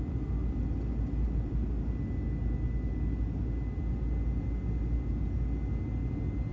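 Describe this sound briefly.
Steady cabin noise inside an Airbus A321-211 in flight: a deep rumble from its CFM56 jet engines and the airflow.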